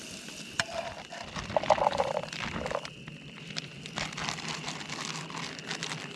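Cooking over a campfire: irregular clicks, crackles and clatter of the pan and utensils over the coals, busiest about one and a half to two and a half seconds in. A steady high-pitched background note runs underneath.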